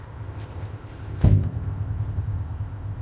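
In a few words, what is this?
falling tree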